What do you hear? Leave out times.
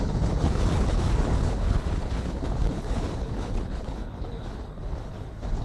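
Triumph Tiger Sport 660's inline three-cylinder engine running under way, with wind rushing over the microphone.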